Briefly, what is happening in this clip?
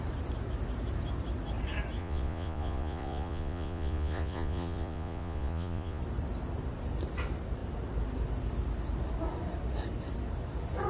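Insects chirping in the grass.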